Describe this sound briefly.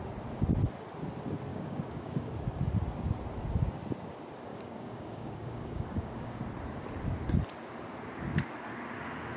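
Outdoor background with wind on the microphone and a few scattered knocks.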